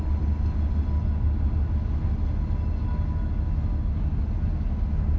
Le Mesnil-sous-Jumièges, France - Le Mesnil-sous-Jumièges ferry
The ferry crossing the Seine river, from Yville-Sur-Seine to Le Mesnil-sous-Jumièges. It's charging cars. Unfortunately, it's raining a lot.
17 September 2016, 19:00